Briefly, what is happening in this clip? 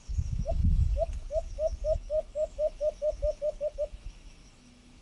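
Insects chirring steadily in the background.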